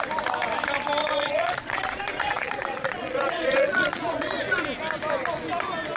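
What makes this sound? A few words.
baseball crowd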